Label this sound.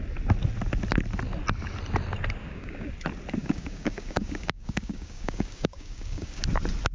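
wind noise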